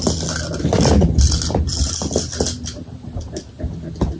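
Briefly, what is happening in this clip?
Plastic stacking-ring toy being knocked and handled by a corgi on carpet.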